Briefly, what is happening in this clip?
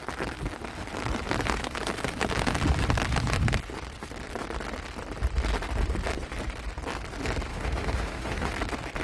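Wind buffeting the microphone in uneven gusts, a low rumble that rises and falls.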